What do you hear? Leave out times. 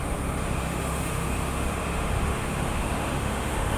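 A small motorbike's engine running steadily on the move, with wind buffeting the microphone.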